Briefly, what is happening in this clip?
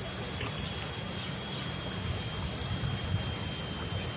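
A steady, high-pitched chorus of insects, with a low rumble and a few soft thumps underneath.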